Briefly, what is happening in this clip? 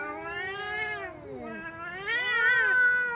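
Two domestic cats in a face-off caterwauling: long, drawn-out yowls that waver up and down in pitch, one after another and sometimes overlapping. It is the aggressive threat-yowling of cats squaring up before a fight.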